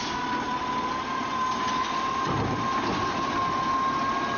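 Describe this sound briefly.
2010 DaDee Scorpion side-loading garbage truck running as it drives up.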